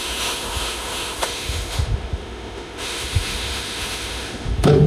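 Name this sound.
power screwdriver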